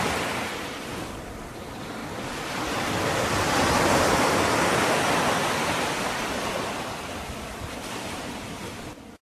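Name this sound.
rushing noise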